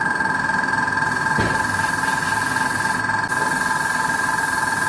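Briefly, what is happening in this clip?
A small airbrush compressor running with a steady whine, with hissing air that starts and stops in short spells.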